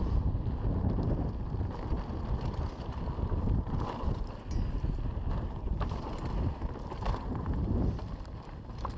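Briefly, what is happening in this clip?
Mountain bike ridden along a dirt singletrack: steady wind buffeting on the microphone over the rumble of the tyres on the trail, with frequent knocks and rattles as the bike runs over bumps.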